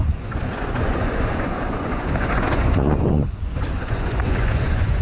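Wind rushing over the camera microphone of a mountain bike rolling down a dirt trail at speed, swelling twice about three seconds apart.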